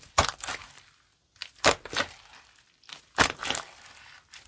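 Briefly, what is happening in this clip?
Yom Slime's Moon Crystal Jelly slime being squeezed and worked by hand, in a long series of short bursts of crackly noise with brief quiet gaps between them.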